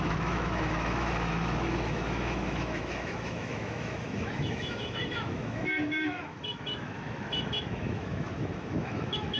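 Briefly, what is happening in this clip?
Road traffic on a bridge.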